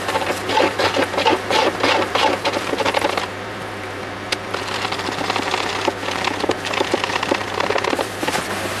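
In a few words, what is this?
stirring stick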